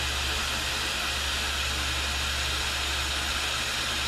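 Filtered shop vacuum running steadily, an even hiss over a low steady hum.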